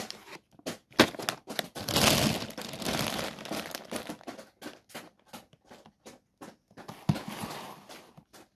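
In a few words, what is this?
plastic packaging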